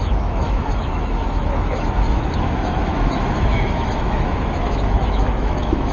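City bus's diesel engine running as the bus pulls away and drives slowly past at close range, a steady low rumble with street noise.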